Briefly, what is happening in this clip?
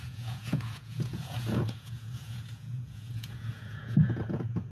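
Velcro on a black nylon pouch being ripped open and pressed shut again and again, in short rasps, together with the rustle of work gloves on the fabric.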